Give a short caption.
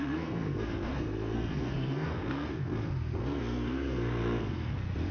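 Dirt bike engine revving hard and easing off again and again as it is ridden round a sandy motocross track, its pitch rising and falling with each burst of throttle and gear change, heard close up from the rider's position.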